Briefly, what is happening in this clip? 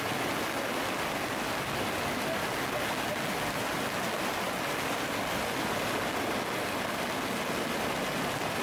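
Steady rush of the Geul river in flood, fast-moving floodwater surging along the house walls.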